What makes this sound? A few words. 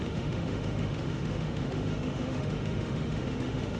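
jet engine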